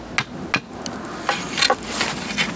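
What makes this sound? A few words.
hatchet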